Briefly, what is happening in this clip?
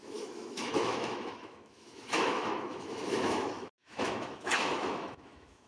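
Blue profiled metal roofing sheet being slid and handled on a steel shed frame.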